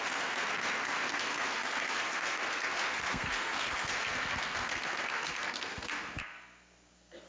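Audience applauding, a dense patter of many hands clapping that stops abruptly about six seconds in. A quiet room with a steady low hum is left.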